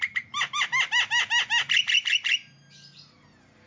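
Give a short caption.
Male Javan myna singing.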